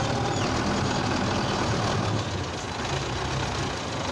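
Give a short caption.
Belarus tractor's diesel engine running while the tractor pushes soil with its front blade.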